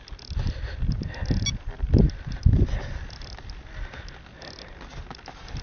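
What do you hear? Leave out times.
Irregular low rumbling and bumping of wind and handling noise on a microphone carried across an open field, with faint voices in the distance.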